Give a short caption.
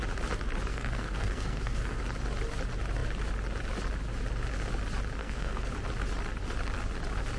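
Light rain falling and pattering on wet paving, an even hiss full of fine drop ticks, over a steady low rumble.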